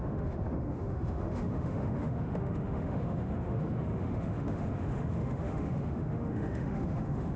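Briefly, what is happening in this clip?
A loud, steady low roar of outdoor noise.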